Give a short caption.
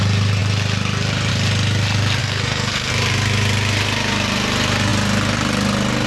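A steady low engine hum from a motor running in the background, growing slightly louder. Scattered sharp clicks and a brief crackle come from tent pegs and gear being handled.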